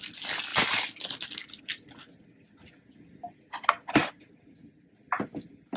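Plastic wrapping crinkling for about two seconds, then a few sharp clicks as the metal hinges of a quilted nail hand-rest case are swung open, two close together about three and a half seconds in and more near the end.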